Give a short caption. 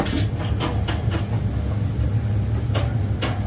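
Kitchen ambience: a steady low hum, with scattered clicks, clatter and rustling over it.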